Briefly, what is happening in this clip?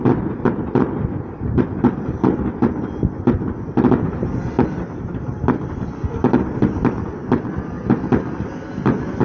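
Distant fireworks display.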